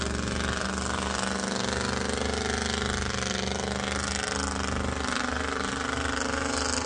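Pickup-based tow truck's engine revving in the sand arena, a steady note that wavers a little in pitch as the revs rise and fall.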